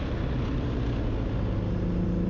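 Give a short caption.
BMW R1250GS boxer-twin engine through an SC-Project aftermarket exhaust at road speed, with wind rushing over the microphone.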